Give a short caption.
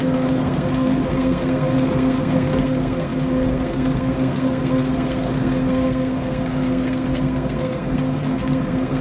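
CO2-shielded flux-cored arc welding (FCAW) laying a continuous vertical-up bead: the steady, unbroken crackle of the arc, with a steady hum beneath it.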